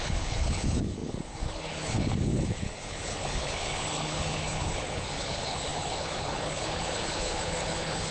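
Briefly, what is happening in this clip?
ParkZone Albatros electric RC biplane in flight overhead.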